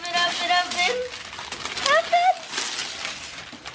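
A long, drawn-out exclaimed 'ohh' that ends about a second in, then a short rising vocal sound about two seconds in, over wrapping paper crinkling and tearing as a gift box is unwrapped.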